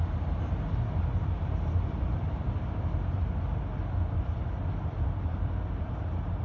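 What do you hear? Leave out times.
Minibus cruising at highway speed, heard from inside the cabin: a steady low rumble.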